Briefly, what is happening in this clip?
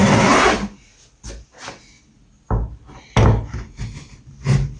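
Antique wooden plough plane cutting a groove along a board's edge.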